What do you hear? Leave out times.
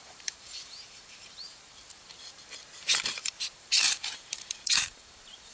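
Small fire of dry sticks crackling.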